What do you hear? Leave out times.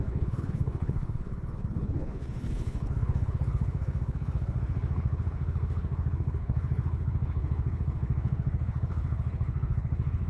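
Bajaj Dominar's single-cylinder engine idling steadily while the motorcycle is stopped.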